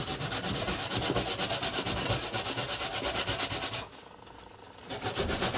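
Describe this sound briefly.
Carrot being grated on a hand grater.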